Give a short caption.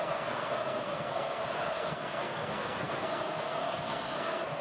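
Large football-stadium crowd chanting and singing together, a steady, dense roar of many voices with drawn-out sung notes that rise and fall slightly.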